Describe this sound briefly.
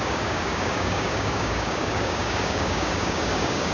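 Steady rushing and hissing of churned water in a cruise ship's wake, heard from the stern deck.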